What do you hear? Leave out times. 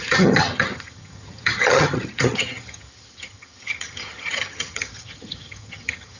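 Steel saw chain clinking and rattling as it is fitted by hand around the clutch sprocket and guide bar of a chainsaw.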